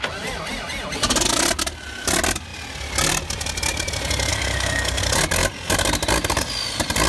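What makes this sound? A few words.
diesel engine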